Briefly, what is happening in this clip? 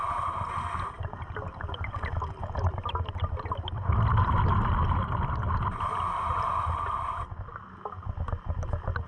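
Scuba diver breathing through a regulator underwater.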